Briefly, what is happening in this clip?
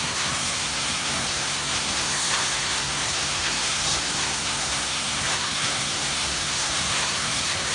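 Steady rush of a tall waterfall plunging onto rocks and into a shallow pool: an even hiss of falling water, with a slightly louder splash standing out now and then.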